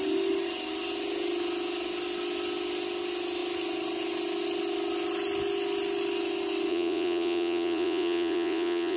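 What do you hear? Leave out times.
Carpet-cleaning vacuum machine running steadily, drawing air through its hose and hand tool as the tool is worked over the carpet: a constant motor hum with a wide rush of air.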